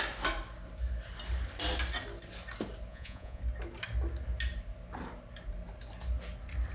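Scattered clicks and knocks from handling an electric scooter hub motor and its solid rubber tire in a metal bench vise as the wheel is turned and repositioned, the loudest knock about one and a half seconds in, over a low rumble.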